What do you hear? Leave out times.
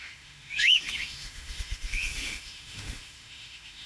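Cockatiels chirping.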